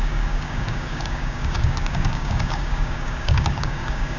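Typing on a computer keyboard: scattered key presses, with a quick run of keystrokes about three and a half seconds in, over a steady low hum.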